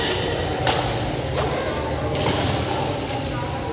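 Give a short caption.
Badminton rally.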